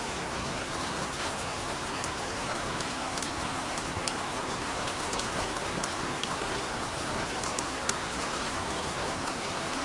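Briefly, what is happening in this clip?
Steady rain falling, an even hiss with scattered sharp ticks of single drops hitting a surface.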